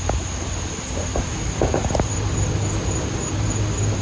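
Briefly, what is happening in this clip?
Crickets trilling in one steady, high-pitched note over a low hum. A few short soft knocks come through.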